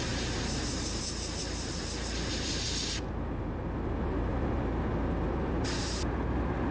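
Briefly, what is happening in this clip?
Airbrush spraying paint in hissing bursts.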